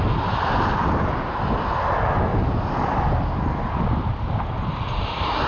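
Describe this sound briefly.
Wind rushing over the microphone of a camera on a moving bicycle.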